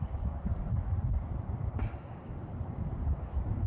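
Low, uneven rumbling noise on the microphone, with one sharp click about two seconds in.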